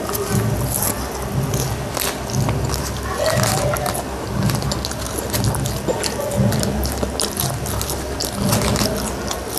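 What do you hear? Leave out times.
A person chewing mouthfuls of french fries, close to the microphone, in a steady rhythm with soft crunches and small mouth clicks.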